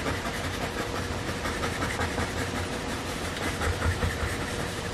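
Colored pencil scratching on paper in short, repeated colouring strokes, faint, over a faint steady hum.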